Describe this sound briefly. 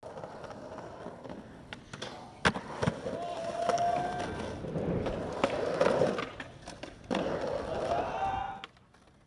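Skateboard wheels rolling on pavement, with sharp pops and clacks of tricks and board landings at irregular moments.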